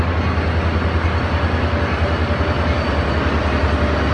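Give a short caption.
Amtrak Pacific Surfliner train moving through the station: the diesel locomotive running with several steady tones over a rumble.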